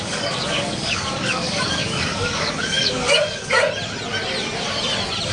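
A crowd of young chicks peeping: a dense, constant chorus of short, high cheeps that fall in pitch. A few lower calls cut in about halfway through and near the end.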